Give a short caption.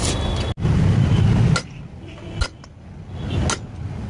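Metal workshop sounds: steel tubes being handled, with scattered clicks and knocks over a low hum.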